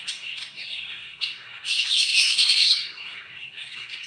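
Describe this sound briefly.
Ducklings peeping without a break as they feed, high-pitched and dense, with a few louder bursts.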